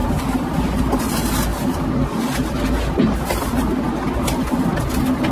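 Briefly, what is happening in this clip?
Nylon pantyhose being peeled off plastic wrap: a sticky, crackling rustle as the fabric comes away from the film and clings to it.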